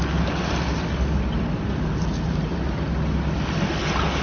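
Steady river-foreshore background: a low, constant engine drone under a hiss of wind and lapping water.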